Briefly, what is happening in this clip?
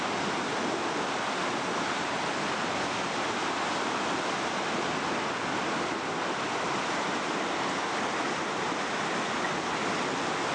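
Steady, even rush of seawater pushed along the hull of a surfaced submarine under way, mixed with wind.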